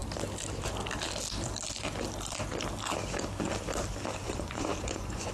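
A mouthful of sushi roll being chewed, with many short smacking and crunching mouth clicks.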